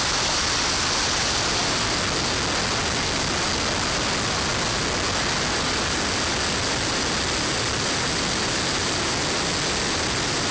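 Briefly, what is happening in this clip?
RC model turbine jet in high-speed flight, heard from on board: a loud, steady rush of wind over the airframe mixed with the turbine's high whine.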